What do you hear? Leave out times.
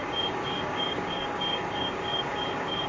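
Oscilloscope beeping.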